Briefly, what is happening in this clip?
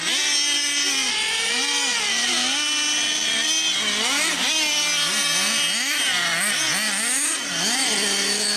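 Small nitro engines of radio-controlled cars revving up and down over and over.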